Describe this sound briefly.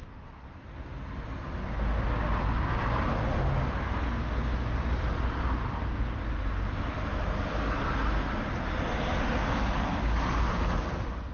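Road traffic noise.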